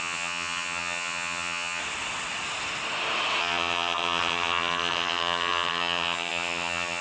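Handheld die grinder running steadily with a coarse 1/4-inch-shank Saburrtooth flame burr, grinding wood to round over an owl carving's beak. The grinding grows louder from about three seconds in until near six and a half seconds, then eases back.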